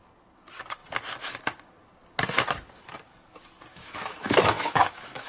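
Carded Hot Wheels cars being handled and pulled from their case: plastic blister packs and card backs rustling and scraping against each other in short bouts, the loudest about halfway through and another near the end.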